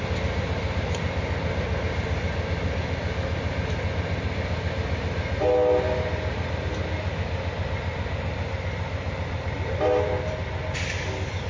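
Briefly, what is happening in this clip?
Amtrak GE Genesis diesel locomotive running with a steady low drone.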